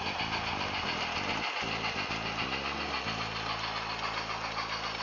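Sound-equipped HO scale model of Union Pacific 4-8-4 steam locomotive No. 844 running, with a rhythmic chuffing beat over a steady hiss. About three seconds in, the beat settles into a steadier hum.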